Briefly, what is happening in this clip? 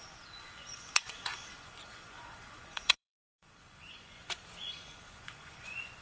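A few sharp clinks of a metal spoon against an aluminium cooking pot over steady outdoor background, with birds chirping in short calls.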